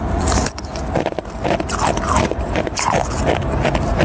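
A thin slab of ice being bitten and crunched, picked up close on a clip-on lapel microphone: irregular sharp cracks and crackling of breaking ice, thickest in the middle.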